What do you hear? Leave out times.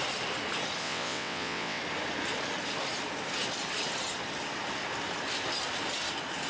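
Freight train of open coal wagons rolling past at close range: a steady, loud rumble of steel wheels on rails, with scattered clicks as the wheels pass over joints.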